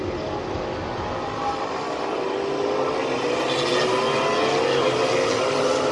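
MotoGP racing motorcycles accelerating as they approach, the engine note climbing in pitch and growing steadily louder.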